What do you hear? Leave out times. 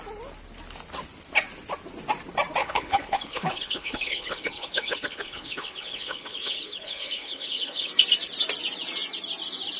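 Chickens.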